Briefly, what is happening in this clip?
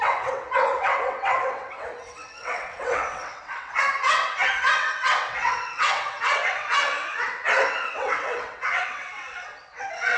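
Dogs in shelter kennel runs barking continuously, their barks overlapping with hardly a break.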